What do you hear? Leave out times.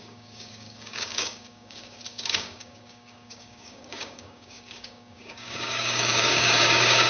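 Rikon 70-100 mini wood lathe running while a hand-held turning tool cuts down a spinning denim-and-epoxy micarta blank: a steady rough scraping over the motor's low hum.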